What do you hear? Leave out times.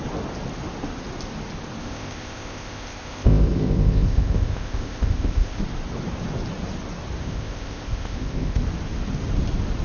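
Steady rain with rolling thunder.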